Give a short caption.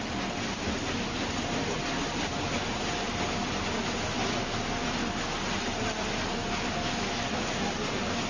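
Steady mechanical din of a garbage-sorting plant: a conveyor belt loaded with rubbish and its machinery running continuously, with a faint steady hum underneath.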